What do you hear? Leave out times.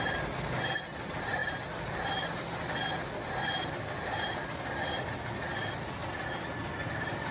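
Milling machine cutting gear teeth into a cast iron gear with a disc-type gear form cutter.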